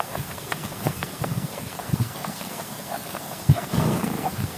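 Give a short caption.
Hoofbeats of a ridden horse moving around a sand-floored round yard: irregular, dull thuds on the soft dirt, some louder than others.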